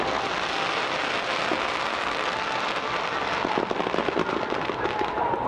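Fireworks crackling: a loud, dense, continuous fizz of many small pops.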